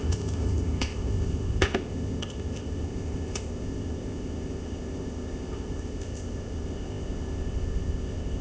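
Small clicks and taps of a red acrylic paint marker and a diecast toy car being handled, a few in the first four seconds, over a steady low electrical hum.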